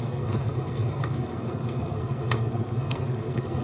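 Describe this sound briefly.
Wooden chopsticks scraping and tapping in a rectangular tamagoyaki pan as the egg is stirred and rolled, with scattered sharp clicks and a faint sizzle of egg frying. Under it runs a steady low hum.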